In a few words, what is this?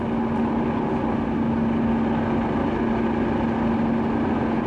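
machinery hum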